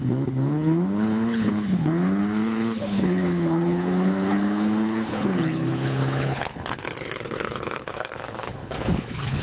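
Rally car's engine revving hard as it accelerates, its pitch climbing and then dropping at each gear change several times. About six and a half seconds in it gives way suddenly to a rougher, noisier car sound with a couple of sharp cracks.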